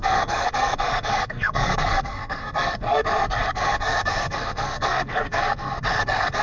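P-SB7 spirit box radio sweeping the FM/AM bands: choppy static hiss stepping from station to station about five times a second, with brief snatches of radio sound breaking through about one and a half and two and a half seconds in.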